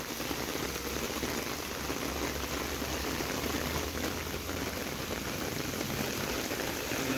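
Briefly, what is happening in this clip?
Heavy rain pouring down onto a flooded street in a dense, steady hiss.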